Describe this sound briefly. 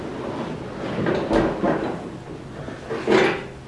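Knocks and thumps of a person climbing into a mini sprint car's race seat and shifting about in the cockpit.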